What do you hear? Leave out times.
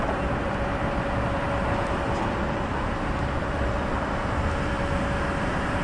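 Kobelco hydraulic excavator's diesel engine running steadily under load as it swings and lowers a precast concrete box culvert section slung from its bucket.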